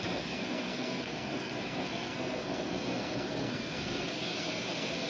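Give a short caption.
Car driving on an asphalt road, heard from inside the cabin: steady engine and tyre road noise, with a few brief clicks or knocks.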